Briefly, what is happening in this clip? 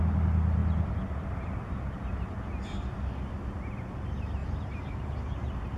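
Steady low rumble of distant traffic.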